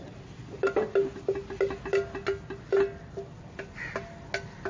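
Serving utensil knocking and scraping inside an enamel cooking pot as cooked kang kung is served out into a bowl. A dozen or so irregular knocks, each leaving the pot ringing briefly at the same pitch.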